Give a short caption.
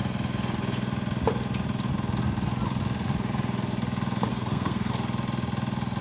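An engine on a construction site running steadily at an even speed, with two sharp knocks.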